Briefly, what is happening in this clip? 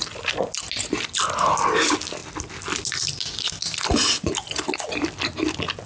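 Close-miked crunching and chewing of cheese-sauce-dipped fried chicken: a dense run of crisp crackles, with a few louder bites along the way.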